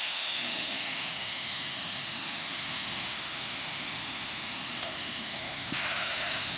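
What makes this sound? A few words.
brake bleeder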